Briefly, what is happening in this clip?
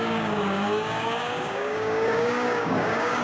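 LS1 V8 in a 1950 International tow truck running at high revs through a burnout, its pitch dipping and climbing again several times, over the hiss of the spinning tyres.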